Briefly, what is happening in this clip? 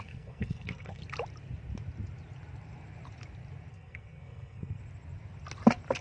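Hands and bare feet sloshing and splashing in shallow muddy water, in irregular short bursts, over a steady low rumble.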